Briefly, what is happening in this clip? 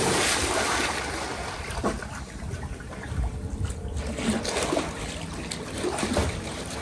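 A short yell.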